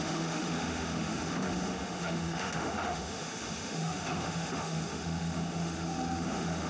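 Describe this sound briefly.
Radio-controlled hydraulic CAT 336 excavator model at work: its electric hydraulic pump hums steadily as the boom, arm and bucket dig and swing.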